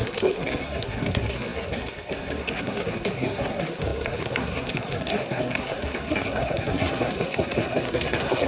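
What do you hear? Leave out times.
Dry bush burning, with dense, continuous crackling.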